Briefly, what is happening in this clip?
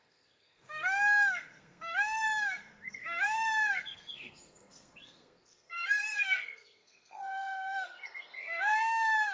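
Indian peafowl (peacock) calling.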